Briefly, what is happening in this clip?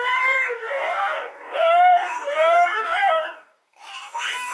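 Siberian husky howling and 'talking'.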